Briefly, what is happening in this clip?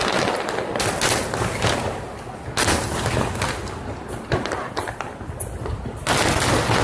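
A large aerial fireworks display, with many shells bursting and crackling in quick, dense succession.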